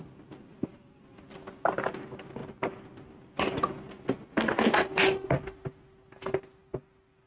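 A man drinking from a plastic water bottle close to a clip-on microphone: a run of gulps and swallows with knocks and rustles of the bottle being handled, busiest about three and a half to five and a half seconds in. A faint steady hum runs underneath.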